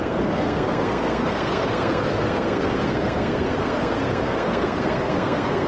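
Shallow rocky river rushing over riffles close by, a steady, unbroken rush of water.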